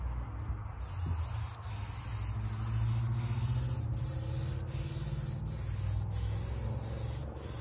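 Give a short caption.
Spray gun misting water-based gilding glue.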